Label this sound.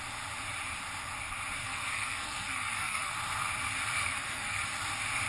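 wind noise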